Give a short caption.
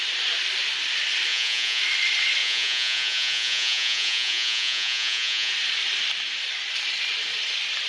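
Rain falling on a wet city street, a steady even hiss.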